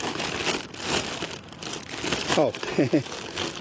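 A crinkly plastic gear bag being rummaged through by hand, rustling and crinkling without a break, with a short vocal "oh" a little past halfway.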